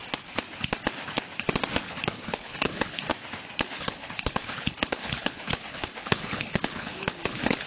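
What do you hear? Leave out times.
Fireworks display: aerial shells bursting in a rapid, continuous run of bangs and crackles, with only brief lulls.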